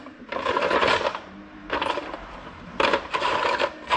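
Rummaging through a box of loose small metal parts, searching for a cotter pin: three bouts of metal clinking and rattling.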